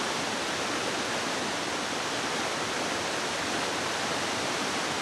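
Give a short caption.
A many-tiered waterfall rushing steadily as water spills over stepped rock ledges into a pool, an even, unbroken wash of water noise.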